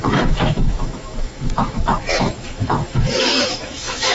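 Low classroom background noise: scattered small knocks and shuffles, with a brief hiss about three and a half seconds in.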